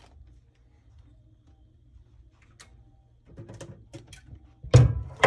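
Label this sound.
knock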